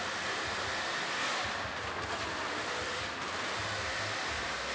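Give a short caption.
A car engine running loud and steady inside a wooden wall-of-death drum, the noise dense and echoing, with a few brief knocks.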